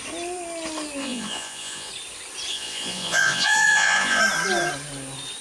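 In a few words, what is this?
rooster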